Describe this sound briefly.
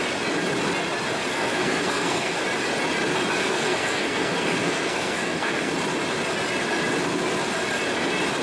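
Norfolk Southern freight train passing close by.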